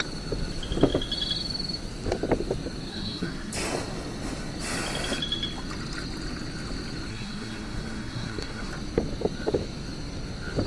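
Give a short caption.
Outdoor ambience.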